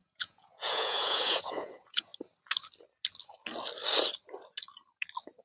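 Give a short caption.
A person chewing and eating a mouthful of smoked pork and rice.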